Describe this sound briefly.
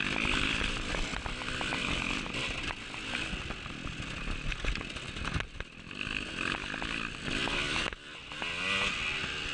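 Off-road racing motorcycle engine revving up and down over and over as it is ridden hard, with frequent knocks and rattles.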